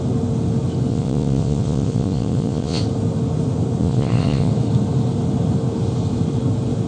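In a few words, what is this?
room noise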